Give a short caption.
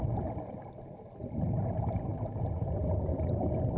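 Air bubbles streaming from diving gear underwater, heard muffled through a waterproof camera housing as a steady bubbling rush.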